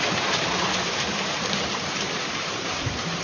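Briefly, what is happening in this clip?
Light clicks and rustling from hands fitting a wire trigger into the base of a cardboard-box bird trap, over a steady faint hiss.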